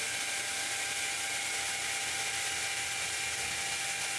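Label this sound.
stone polisher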